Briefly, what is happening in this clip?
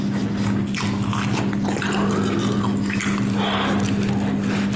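Close-miked biting and chewing of a Flamin' Hot Cheetos burger: crunchy bites and crackly mouth sounds.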